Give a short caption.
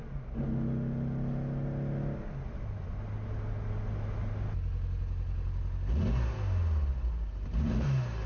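Porsche 356's air-cooled flat-four pulling hard, its note rising through a gear.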